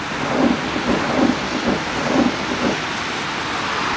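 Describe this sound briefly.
Steady rain with thunder.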